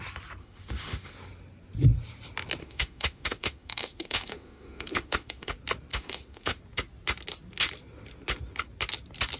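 Small fine-mist spray bottle spritzing water over inked paper in quick short bursts, about four a second, to make the ink move and wick. A single dull thump comes about one and a half seconds in.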